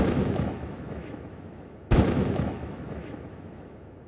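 Two loud cinematic impact hits, about two seconds apart, each with a long echoing tail that fades away.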